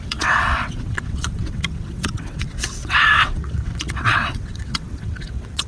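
A person biting and chewing crunchy raw fruit, with many sharp crunching clicks and a few short breathy mouth noises between bites.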